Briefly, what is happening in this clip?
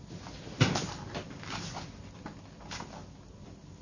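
Handling of a CD album's cardboard slipcase and paper inserts: sliding, rustling and light knocks as the pieces are pulled out and laid down.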